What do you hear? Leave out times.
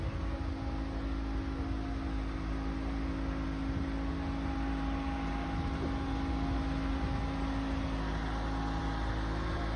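Diesel engine of a Marine Travelift mobile boat hoist running steadily while it carries a sailboat in its slings.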